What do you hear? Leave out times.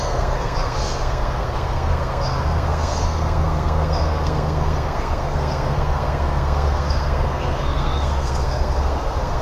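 Outdoor ambience of a steady low rumble with birds calling over it.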